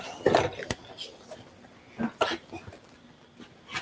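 A few brief knocks and scuffs from a camera on its stand being moved across a shop floor, with a sharp click about a second in.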